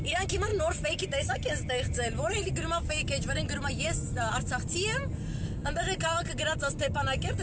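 A woman talking continuously inside a moving car, over the steady low rumble of the car's road and engine noise in the cabin.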